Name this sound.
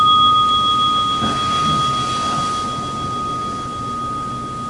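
bell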